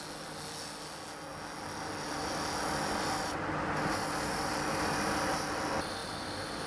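A roughing gouge cutting a spinning wooden spindle blank on a Union Student wood lathe: a steady rasping scrape as shavings are peeled off, a little louder for a few seconds in the middle.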